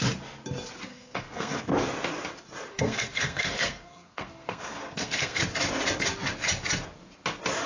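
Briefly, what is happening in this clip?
Hand and plastic dough scraper working sticky whole-grain bread dough in a glass mixing bowl: faint, irregular scrapes, taps and clicks against the glass.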